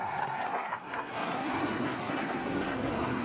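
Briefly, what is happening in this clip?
F/A-18 Hornet's twin jet engines during a demonstration pass.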